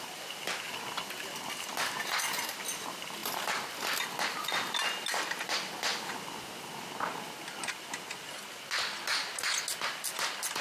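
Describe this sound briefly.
Sharp clicks and clinks of a Coleman lantern's metal top cap and parts being handled as it is taken off.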